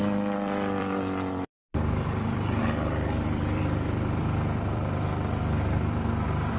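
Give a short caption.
Aerobatic biplane's piston engine and propeller running overhead.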